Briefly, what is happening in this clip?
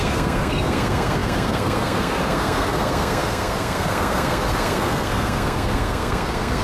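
Lake Michigan waves washing in over the shore, with wind.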